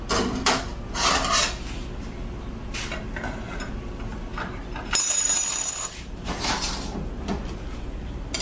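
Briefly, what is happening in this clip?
Metal transmission parts of a Mercedes 722.9 automatic gearbox (clutch plates and rings) clinking and clanking as they are handled on a steel bench and fitted into the aluminium case, in irregular knocks.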